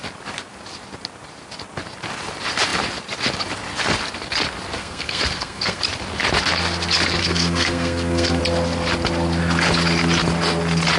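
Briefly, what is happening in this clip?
Snowshoe footsteps crunching in snow, an irregular series of steps.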